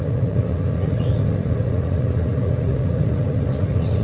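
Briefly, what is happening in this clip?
Steady low electrical hum and rumble, unchanging throughout.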